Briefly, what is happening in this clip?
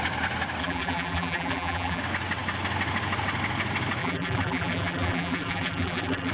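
Freight train rolling by: a steady rumble and hiss of wheels on rails.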